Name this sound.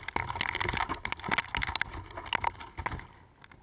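bicycle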